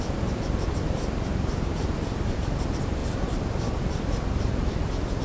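Steady hiss from a trail camera's microphone, with faint, short, high-pitched ticks a few times a second.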